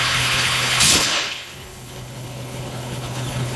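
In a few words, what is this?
air compressor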